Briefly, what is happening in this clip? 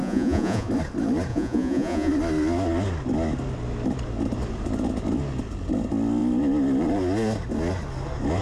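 KTM dirt bike engine being ridden hard, revving up and down again and again with the throttle, with brief dips as it is shut off and opened again.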